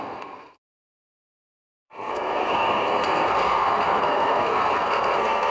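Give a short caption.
Steady rolling rumble of a model train's coaches running along the track, heard from aboard the third coach behind the locomotive.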